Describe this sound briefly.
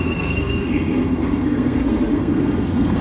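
A cow mooing.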